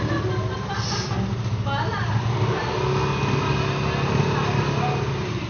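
Motor scooter engine running, a steady low hum, with people talking in the background.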